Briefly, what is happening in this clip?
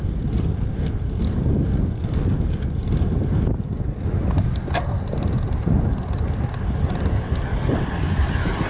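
Wind buffeting the microphone of a camera riding on a road bike, with the rumble of the moving bike on tarmac.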